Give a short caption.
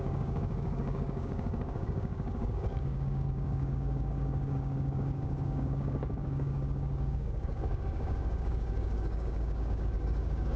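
Steady drone of a small Robinson helicopter's engine and rotor, heard inside the cabin, with a strong low rumble and a constant hum, as it comes in low over the airfield to land.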